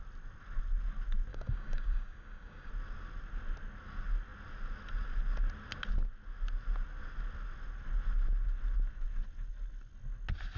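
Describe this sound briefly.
Downhill mountain bike ridden fast down a dirt trail, heard from a helmet camera: wind buffeting on the microphone over a steady rush of tyres, with the bike rattling and knocking over roots and rocks.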